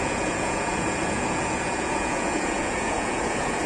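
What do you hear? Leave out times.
Steady whirring drone of a fish-tank aeration blower, with a thin high whine running through it.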